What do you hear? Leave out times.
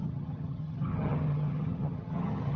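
2006 Mercedes CLS55 AMG's supercharged 5.4-litre V8 revved through its new custom exhaust: three throttle blips in a row, each rising in pitch and falling back.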